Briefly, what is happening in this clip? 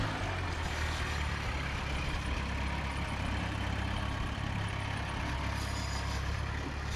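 Kubota V1903 four-cylinder diesel running steadily as the homemade tractor creeps along at low speed.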